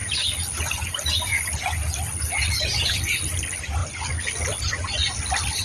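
Shallow stream water trickling steadily, with a steady low rumble underneath.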